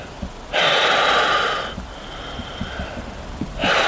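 A person breathing out heavily twice: a long breath about a second in that fades away, and a shorter one near the end.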